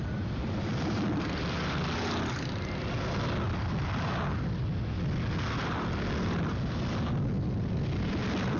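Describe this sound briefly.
A procession of Harley-Davidson V-twin motorcycles rumbling past, heard as a loud, continuous engine noise that swells and eases as bikes go by.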